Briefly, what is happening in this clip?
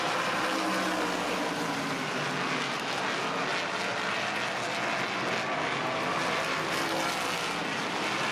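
Engines of a field of modified race cars running around a short oval track: a loud, continuous din, with engine notes rising and falling as the cars circle.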